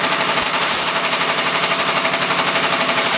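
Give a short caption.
TSH-2619 double-needle Goodyear welt inseam chain stitch machine sewing the welt to a shoe. Its awl and needle drive run with a fast, even clatter.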